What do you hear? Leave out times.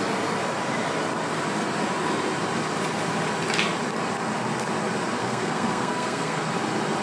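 Steady indoor room hum and hiss, like air conditioning.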